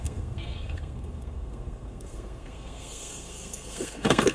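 Steady low rumble of a car heard from inside the cabin, fading a little about three seconds in, with a brief metallic jangle near the end.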